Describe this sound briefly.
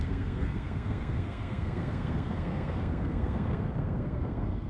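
Wind buffeting the microphone over the steady low rumble of boat engines and the wash of the sea.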